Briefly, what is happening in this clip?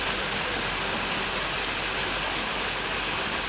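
Steady loud hissing throughout.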